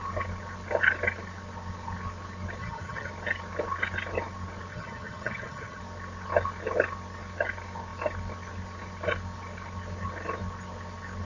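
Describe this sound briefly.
Steady low electrical hum with a faint constant tone, over which faint clicks and knocks come at irregular moments.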